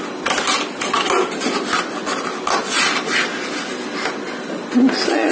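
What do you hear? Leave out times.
Cardstock being handled and rolled down onto its tape by hand: an irregular string of short, light rustles and taps.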